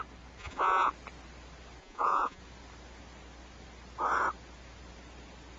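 Barn owl giving short rasping calls, four in a row at uneven gaps of one to two seconds.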